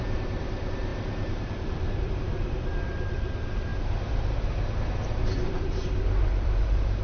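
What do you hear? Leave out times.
Scania R410 truck driving.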